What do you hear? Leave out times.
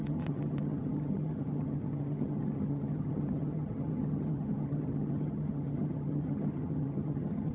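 Cabin noise of an Airbus A330 during its takeoff roll and lift-off: the engines at takeoff power make a steady, loud, low rumble, with a few faint clicks along the way.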